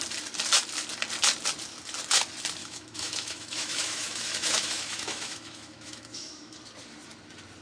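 Clear plastic packaging bag crinkling and rustling in quick bursts as it is pulled open and the folded item worked out. It dies down to quiet handling about two thirds of the way through.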